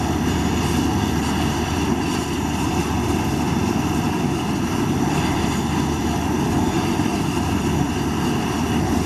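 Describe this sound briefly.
Convair 580's Allison 501 turboprop engines running steadily on the ground with their propellers turning. There is a steady high whine over a low propeller drone, with no change in speed.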